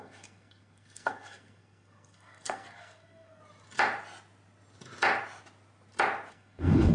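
Kitchen knife slicing through boiled pig ear and striking a wooden cutting board: six sharp cuts about a second apart. A loud dull thump comes near the end.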